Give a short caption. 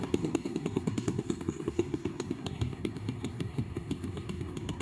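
A small motorcycle engine putters evenly as it rides slowly past and away, over the steady running of a heavy diesel truck engine.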